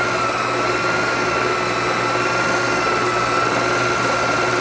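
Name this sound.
blender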